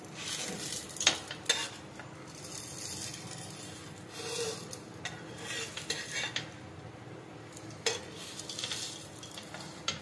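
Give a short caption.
Steel spatula scraping and tapping on a tawa in short, irregular strokes as a roll is folded and pressed flat, over a faint sizzle of it frying in a little oil.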